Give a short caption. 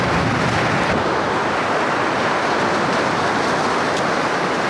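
Surf washing on the beach: a steady, even rush of waves.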